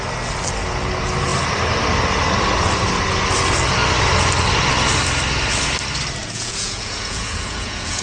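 A vehicle's engine running steadily with a low hum, dying away about six seconds in.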